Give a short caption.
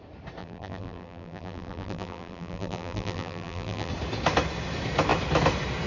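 A JR Shikoku 8600 series Shiokaze limited-express electric train approaching and running past, its rumble growing louder with wheels clicking over the rail joints.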